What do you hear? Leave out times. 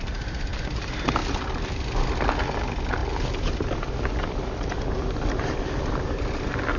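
Fat bike being ridden: tyres rolling over pavement and gravel, with scattered rattles and clicks from the bike and a low wind rumble on the microphone.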